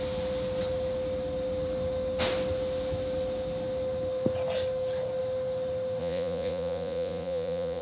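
Automatic car wash brushes spinning against the car, heard from inside the cabin: a low rumbling swish with a few slaps, the clearest about two and a half and four and a half seconds in. A steady high-pitched tone sounds over it throughout.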